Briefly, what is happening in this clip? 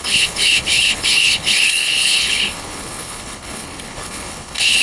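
Hen cackling.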